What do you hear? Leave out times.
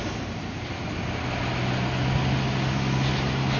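Busy city road traffic with double-decker buses, cars and lorries running past.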